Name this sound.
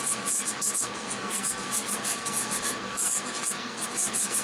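pastel on paper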